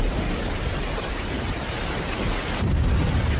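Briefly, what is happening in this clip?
Heavy rain falling steadily with thunder.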